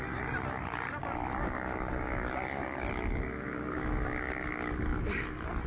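A vehicle's engine running hard while dune bashing on sand, with a continuous low rumble. Faint voices are heard under it.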